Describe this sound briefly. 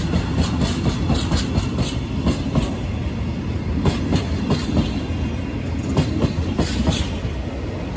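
Freight train hauled by a JR Freight EH200 electric locomotive running past: a steady rumble with repeated clusters of clicks as the wagon wheels cross rail joints.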